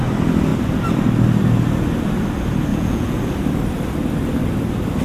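Road traffic on a city street, a steady rumble of engines and tyres, with a vehicle passing close about one and a half seconds in.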